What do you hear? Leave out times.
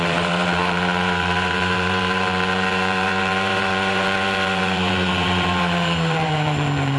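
A mini moto's small single-cylinder engine running hard at racing speed, heard from on the bike. Its pitch climbs and falls with the throttle.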